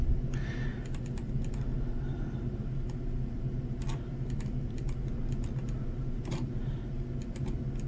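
Scattered single clicks of a computer mouse over a low, steady hum.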